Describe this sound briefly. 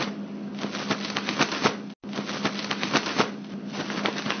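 Rapid, dense crackling clicks over a steady low hum.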